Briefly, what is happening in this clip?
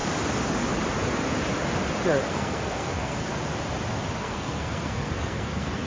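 Steady rush of river rapids and falls below a footbridge.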